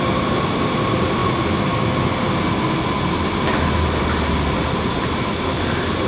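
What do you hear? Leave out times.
A train running on rails, a steady loud rumble and rush of noise.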